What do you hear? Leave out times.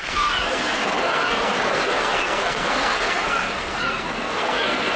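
Ocean surf: a steady rush of waves washing in.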